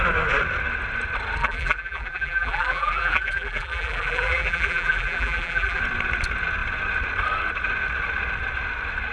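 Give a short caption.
Traxxas RC car heard from on board: its motor and drivetrain whine steadily over tyre and wind rumble while it speeds along pavement, the pitch sliding up and down with the throttle.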